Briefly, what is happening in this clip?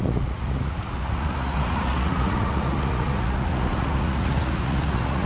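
Busy city street traffic: a steady, continuous mix of vehicle engines running and passing.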